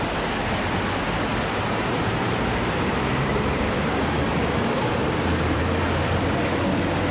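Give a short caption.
Steady hiss of falling rain, with traffic passing on the wet road.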